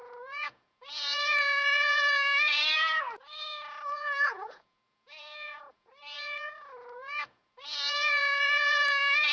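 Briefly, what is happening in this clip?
Cat meowing over and over in short, high calls that come in quick groups.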